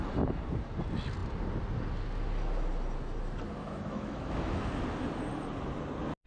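Wind and road noise while riding an electric mountain bike along a road: a steady rush, strongest in the low end, that cuts out for a moment near the end.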